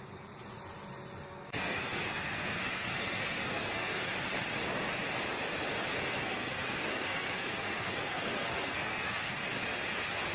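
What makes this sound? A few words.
machinery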